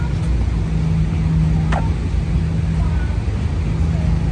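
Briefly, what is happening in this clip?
Steady low hum over a rumbling background, with a few faint short chirps now and then and a couple of light clicks.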